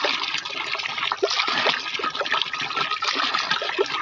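Water running from an outdoor tap, trickling and splashing through cupped hands, with a steady patter of small drips and splashes.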